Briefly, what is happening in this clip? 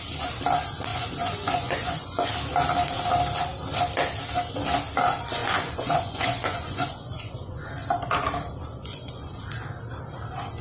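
Mustard and cumin seeds sizzling in hot oil in a nonstick kadai, with the mustard seeds crackling and popping as they splutter. A wooden spatula stirs and scrapes the pan.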